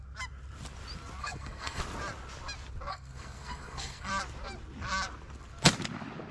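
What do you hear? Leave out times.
Geese honking repeatedly overhead.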